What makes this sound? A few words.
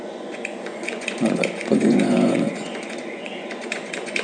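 computer keyboard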